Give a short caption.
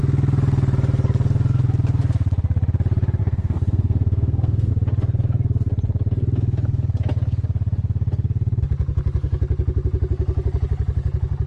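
Quad bike (ATV) engine running steadily while the bike is driven along a farm track.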